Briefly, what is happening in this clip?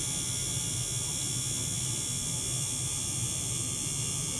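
Small electric motor pump running with a steady hum and buzz while it circulates water through plastic tubing.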